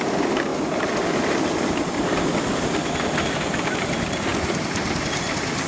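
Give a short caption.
A long train of 5-inch-gauge miniature railway wagons rolling past, a steady rumble with rapid clicking and rattling of the wheels over rail joints and points.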